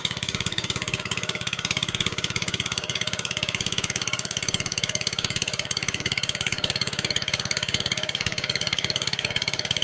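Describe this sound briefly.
Small diesel engine running steadily as it drives a water pump, drawing water out of a pond through a long pipe; an even, fast chugging with no change in speed.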